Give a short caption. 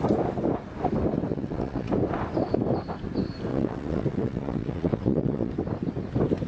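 Airbus A350 airliner's Rolls-Royce Trent XWB jet engines at takeoff power, a loud, unsteady roar as the aircraft lifts off and climbs away, mixed with wind noise on the microphone.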